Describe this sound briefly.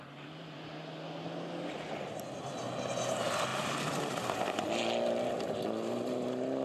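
Rally cars at full throttle on a gravel stage, the engine note rising through each gear and dropping at every shift.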